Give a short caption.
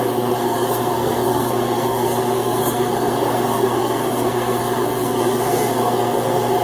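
A steady low hum.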